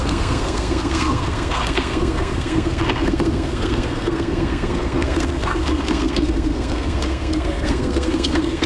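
A triathlon bike rolling over cobblestones, heard close up as a steady rattling rumble with many small irregular clicks.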